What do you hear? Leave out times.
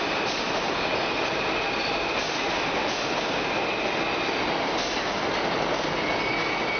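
Alstom-built R160A subway train pulling out of a station and running past at close range: a steady, loud rolling of steel wheels on rail, with high squealing tones from the wheels that come and go and scattered sharp clicks.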